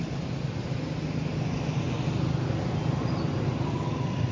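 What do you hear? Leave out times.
Steady low rumble of engines and road traffic.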